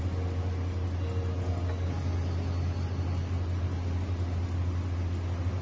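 Steady low machine hum with a constant hiss over it, unchanging throughout: the running noise of café equipment.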